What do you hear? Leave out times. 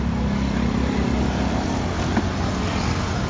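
Road traffic going past: a steady low engine rumble.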